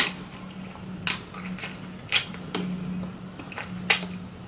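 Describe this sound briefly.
Close-up eating sounds from gnawing and sucking on grilled chicken feet held in the fingers: a string of sharp, wet lip smacks and sucking clicks.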